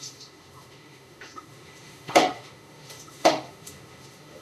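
Metal cookware clanking twice on a gas stove, about a second apart, each with a short ring, over a faint steady low hum.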